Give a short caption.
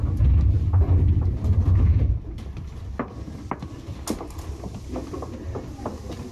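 Seibu 2000 series electric train running, heard from inside the car above the line breaker.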